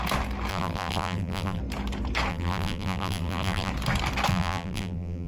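Hard plastic toy pieces clicking and knocking as a small child handles them: a quick, uneven run of taps that stops about four and a half seconds in.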